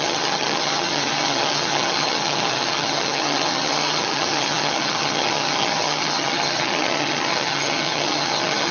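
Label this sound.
hand dryer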